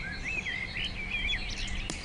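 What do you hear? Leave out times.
Sharp taps of a metal chisel being struck into a wooden board, coming in clusters of several quick strikes with pauses between. Birds chirp throughout.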